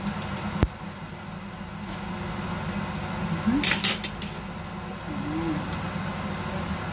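A utensil clinking against a ceramic bowl of beaten egg: quick clinks at the start, a sharp knock about half a second in, another cluster of clinks about three and a half seconds in and one last click near the end. A steady low hum runs underneath.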